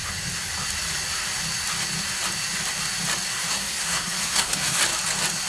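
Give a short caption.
Cordless drill running steadily, turning a spool to wind ABS 3D-printer filament onto it.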